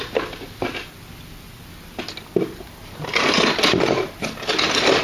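Handling noise: a few light clicks and knocks, the sharpest about two and a half seconds in, then a busier stretch of rustling and small knocks in the second half, as toy pieces are handled and the camera is moved.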